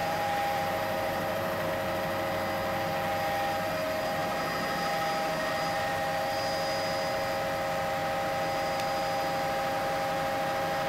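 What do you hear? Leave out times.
Helicopter turbine engine and rotor heard from inside the cabin: a very loud, steady drone with a high turbine whine, as the helicopter lifts off and climbs.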